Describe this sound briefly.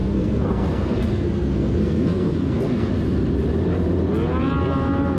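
Motorcycle engines running in a group ride: a dense, steady low rumble with engine notes gliding up and down several times as bikes rev and change speed.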